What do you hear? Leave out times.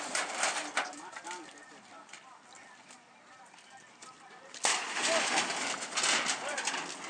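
Crackling and snapping of dry brush, branches and debris, coming in loud spells between quieter ones, with voices faintly behind.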